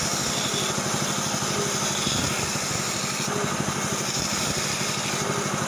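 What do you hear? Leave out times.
Band saw running steadily, its blade cutting through small blocks of wood.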